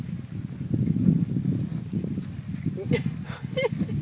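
Young male camels moving about: irregular footfalls and shuffling, with a short pitched sound near the end.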